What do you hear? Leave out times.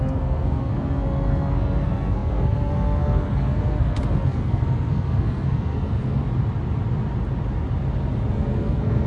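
Tuned BMW 340i's 3.0-litre turbocharged straight-six heard from inside the cabin under hard acceleration.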